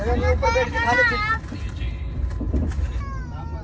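A small child's high-pitched voice calling out twice, the second call sliding down in pitch, over the low steady rumble of a moving passenger train.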